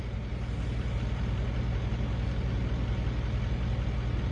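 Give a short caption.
A steady low mechanical hum that holds the same pitch and level throughout.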